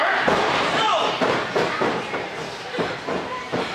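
Professional wrestler's strikes landing on his opponent in the ring: a run of about seven sharp slaps and thuds, with shouting voices at the start.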